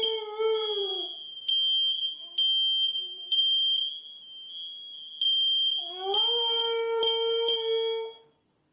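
Siberian husky howling along with a shrill, high-pitched smoke alarm. There are two long howls: the first at the start, rising and then falling in pitch, and the second about five and a half seconds in, rising and then holding steady. The alarm cuts off shortly before the end.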